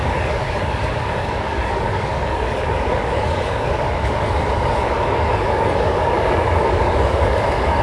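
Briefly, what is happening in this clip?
Freight train of container wagons rolling across a railway bridge.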